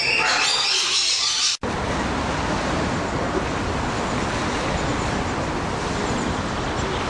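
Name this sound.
lorikeet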